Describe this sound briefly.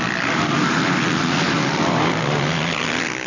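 Several four-stroke motocross bikes racing past, their engines revving up and down with the pitch rising and falling as they accelerate and change gear. Loud and continuous.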